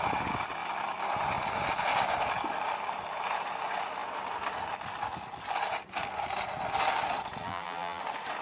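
Toy car's plastic gears whirring and its wheels rolling on concrete as the car is pushed along by hand, a steady whir with one brief break about two-thirds of the way through.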